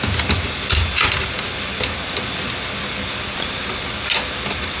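Bolts and the mounting arm of a scanner turntable being handled and fitted together by hand: a few sharp clicks and taps, two close together about a second in and another loud one near four seconds, with lighter ticks between.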